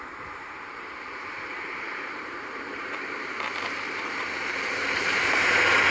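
A vehicle passing, its rush of sound growing steadily louder and coming to its loudest at the very end, with a low engine hum at the peak.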